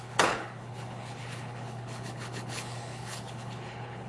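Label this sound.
aerosol spray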